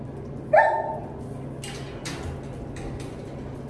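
A dog gives one short, loud bark about a second in, followed by two sharp clicks, over a steady low hum from the ceiling-mounted electric heater.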